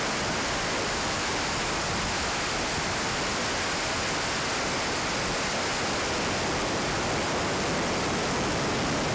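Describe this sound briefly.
Turbine-powered RC jet heard from its own onboard camera in flight: a loud, steady rush of airflow and turbine noise with a thin high whine.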